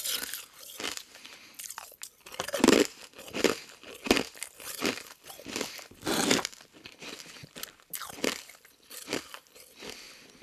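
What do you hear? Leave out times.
Close-miked crunching of carbonated ice, bitten and chewed in clusters of sharp crunches with short pauses between.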